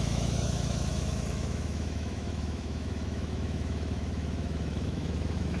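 Small motorcycle engine running steadily at riding speed, heard from a moving bike with road and wind noise.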